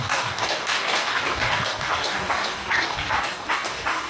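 An audience applauding by hand-clapping, with many separate claps heard distinctly.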